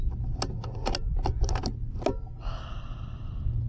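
A run of quick sharp metallic clicks from an Air Venturi Avenger .22 PCP air rifle, its side-lever action being worked between shots, with one much louder sharp click a little over two seconds in, followed by a short hiss.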